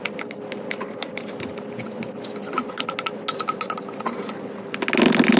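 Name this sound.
spoon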